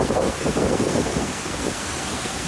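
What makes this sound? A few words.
river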